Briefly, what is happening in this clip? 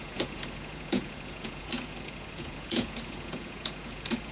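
Lock pick and tension wrench working the pins of an Avocet padlock: many small, irregular metallic clicks and taps as the tension is rocked and the pins are picked, trying for a false set.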